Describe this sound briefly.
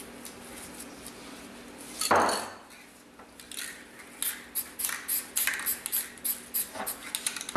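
Aerosol spray paint can being shaken, its mixing ball rattling in quick runs of clicks, with several short bursts of spray hiss in between.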